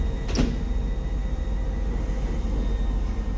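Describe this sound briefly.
Glasgow Subway train braking into the platform, its motor whine falling in pitch and its wheels squealing on the track.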